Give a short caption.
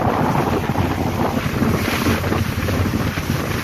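Wind buffeting the microphone on the open deck of a moving ferry, with water rushing past the hull and a steady low drone underneath.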